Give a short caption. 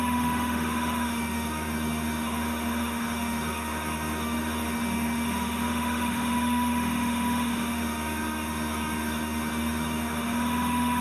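HobbyZone Super Cub RC plane's electric motor and propeller running steadily in cruising flight, heard close up from on board the airframe: an even hum with a thin high whine, holding the same pitch.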